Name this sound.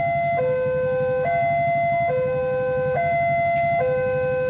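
freight train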